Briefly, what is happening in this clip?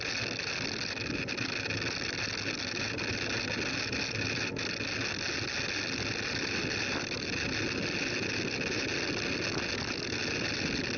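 Steady rush of wind on the microphone of a bicycle-mounted camera, with the hum of bicycle tyres rolling on tarmac.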